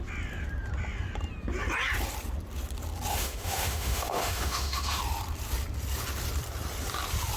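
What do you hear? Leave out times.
Stray cats meowing: three short high meows.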